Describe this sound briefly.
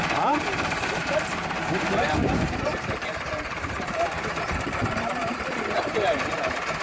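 Massey Ferguson tractor's diesel engine running steadily, with people's voices over it.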